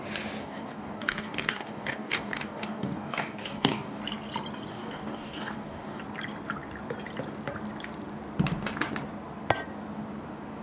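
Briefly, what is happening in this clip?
Water poured from a plastic bottle into a stainless steel tumbler, with the thin plastic bottle crackling and clicking in the hand.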